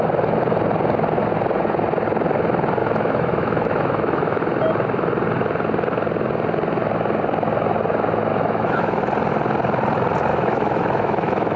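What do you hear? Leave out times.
Helicopter hovering overhead.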